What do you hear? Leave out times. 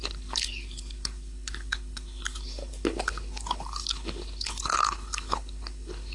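Close-miked biting and crunchy chewing of a brittle grey-white chalk-like slab.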